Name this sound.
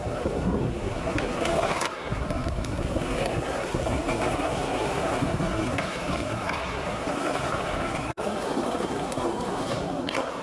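skateboard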